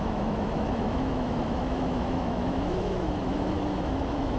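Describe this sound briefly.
A motorcycle at road speed, with loud wind rushing over the microphone.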